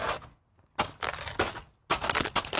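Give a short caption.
Ice being scraped and broken off a car's glazed surfaces, in irregular short strokes of scraping and cracking with brief gaps between.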